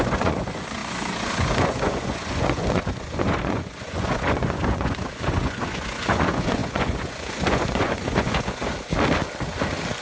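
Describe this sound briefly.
Airbus H155 twin-turbine helicopter lifting off and climbing away: a steady high turbine whine over the rapid beat of the main rotor, with gusts of rotor wash buffeting the microphone.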